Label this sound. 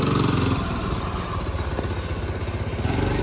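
scooter engine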